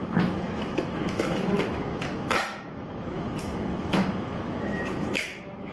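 Thin plastic backlight sheets from an iPhone 6 display crinkling and clicking as they are peeled and handled. Scattered crackles, the sharpest near the middle and again later on.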